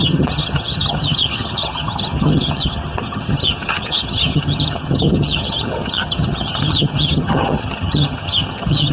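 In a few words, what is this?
birds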